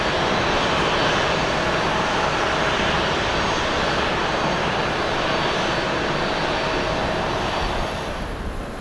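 Airbus A350-941's Rolls-Royce Trent XWB jet engines at takeoff thrust as the airliner climbs away: a steady roar with a faint steady whine in it. About seven and a half seconds in, the sound drops abruptly to a much quieter level.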